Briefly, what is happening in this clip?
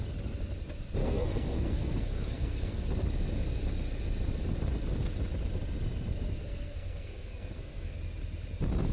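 Motorcycle engine running under way, with wind and road noise across the bike-mounted camera's microphone.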